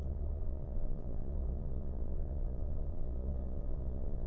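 Steady low rumble of a car's idling engine heard inside the cabin while the car stands still.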